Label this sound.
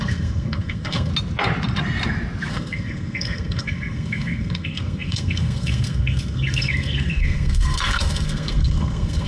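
chain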